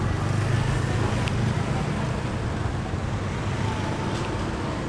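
Street traffic with motorbike engines running past, a steady low hum that is strongest in the first two seconds.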